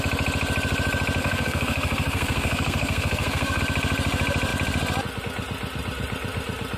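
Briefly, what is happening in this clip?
Single-cylinder diesel engine of a walk-behind power tiller, running steadily with quick, even firing pulses as it drives cage wheels through flooded paddy mud.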